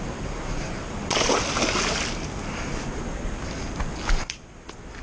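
A released zander hitting the stream, a sudden splash of water about a second in, over the steady rush of flowing water. A single sharp click comes near the end.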